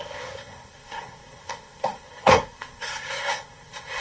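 Cardboard lens packaging being handled: the inner box slid out of its sleeve and a moulded pulp-paper insert lifted out, with light rustling and scattered taps. The loudest is a single sharp knock about two and a half seconds in.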